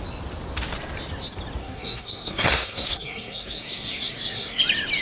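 Common starling singing: a varied run of high whistles and chirps, with a short harsh noisy burst about two and a half seconds in.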